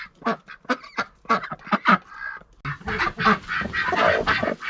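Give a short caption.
Domestic hens clucking.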